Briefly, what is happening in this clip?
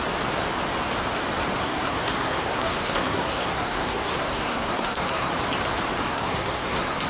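Gentle rain falling steadily: an even hiss scattered with frequent sharp ticks of single drops.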